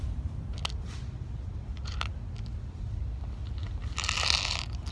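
Camouflage clothing rustling close to the microphone: a few faint clicks, then one brief crunching rustle about four seconds in, lasting under a second.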